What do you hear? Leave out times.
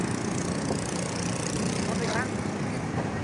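Steady roadside street noise: passing traffic with indistinct voices nearby.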